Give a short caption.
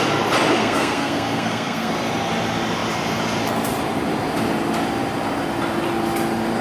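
New York City subway train pulling out of the station.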